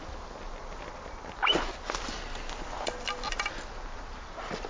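Arrows being pulled out of a foam 3D animal target. About one and a half seconds in there is a sharp squeak that falls in pitch, followed by light clicks and rattles of the arrow shafts.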